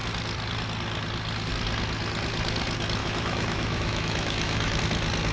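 Messerschmitt Bf 109 G-6's liquid-cooled inverted-V12 engine (Daimler-Benz DB 605) running with the propeller turning as the fighter rolls along the ground, a steady, deep engine note that grows gradually louder.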